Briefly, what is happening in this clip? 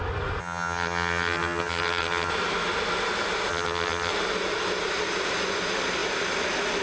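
Sounding-rocket launch heard from a camera mounted on the rocket body.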